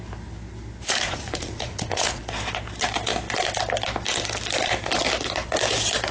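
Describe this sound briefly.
A foil-lined plastic candy packet being handled, crinkled and torn open, in repeated bursts of crinkling with short pauses between them.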